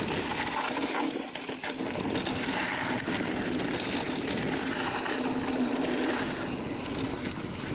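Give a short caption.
Wind rushing over the action-camera microphone while a mountain bike rolls down a dry dirt and gravel trail. Tyre noise runs under it, broken by scattered knocks and rattles from the bike.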